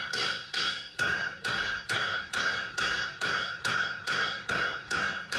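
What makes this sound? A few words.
hammer on anvil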